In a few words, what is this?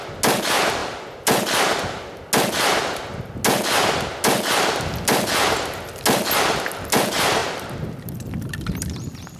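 rifle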